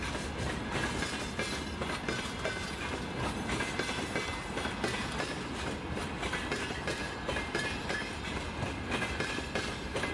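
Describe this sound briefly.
Long freight train's wagons rolling past at speed: a steady rumble with wheels clattering over rail joints, and a steady high-pitched ring running above it.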